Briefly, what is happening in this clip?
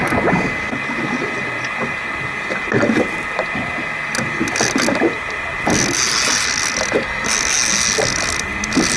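Shimano Saragosa spinning reel being cranked in stretches against a hooked cobia, with small mechanical clicks and water slapping at the boat's hull.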